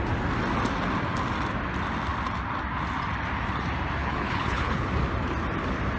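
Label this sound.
bicycle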